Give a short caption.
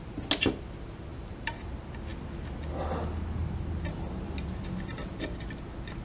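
Light clicks and taps of small metal parts being handled while a Willcox & Gibbs sewing machine's automatic tension assembly is taken apart by hand.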